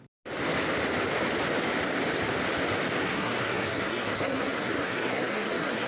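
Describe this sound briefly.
Flooded creek rushing, a steady loud roar of fast, churning floodwater.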